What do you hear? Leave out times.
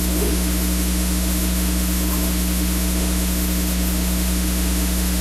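Steady electrical mains hum with several fixed low tones under a constant hiss, with no speech or singing.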